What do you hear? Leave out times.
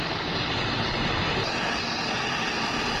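Handheld propane torch burning with a steady hiss while it heats a copper pipe joint for soldering.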